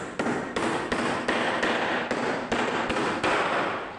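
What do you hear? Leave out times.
Hammer blows on timber.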